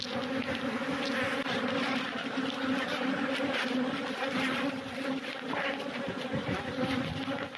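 A dense mass of honeybees buzzing close up, a steady droning hum, as the colony's brood comb is cut free and lifted out. Short crackles and rustles are scattered through it.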